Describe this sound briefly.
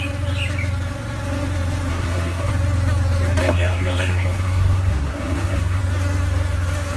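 Flies buzzing steadily around a foul-smelling elephant foot yam flower, drawn to its carrion-like scent.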